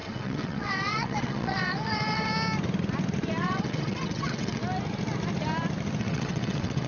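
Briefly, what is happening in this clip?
Small go-kart engine running steadily under way, with a girl's high-pitched shrieks and laughter coming in short bursts a few times.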